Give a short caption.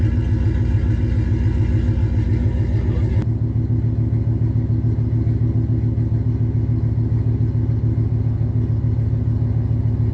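GMC Sierra pickup's 5.3 L LM7 V8 with long-tube headers idling with a steady, even exhaust pulse.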